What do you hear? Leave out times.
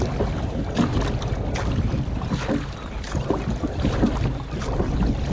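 Paddle blades of a narrow racing kayak splashing into the water stroke after stroke on alternating sides, with water rushing along the hull. A steady low rumble of wind on the microphone runs underneath.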